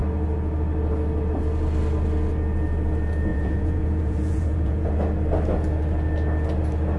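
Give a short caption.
KiHa 110 diesel railcar running uphill on a steep mountain grade, its diesel engine working hard under a steady hum with wheel-on-rail noise.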